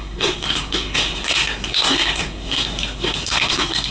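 A person chewing hard, double-cooked pork crackling: irregular crunches.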